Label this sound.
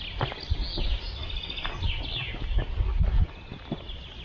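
birds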